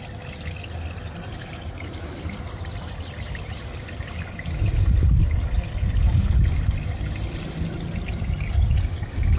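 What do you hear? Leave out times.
Water trickling steadily.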